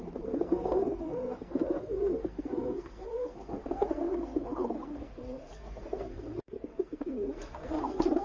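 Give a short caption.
Domestic pigeons cooing steadily, with many coos overlapping.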